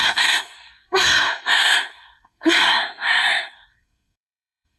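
A woman gasping sharply as she wakes with a start, then taking two heavy in-and-out breaths about a second and a half apart.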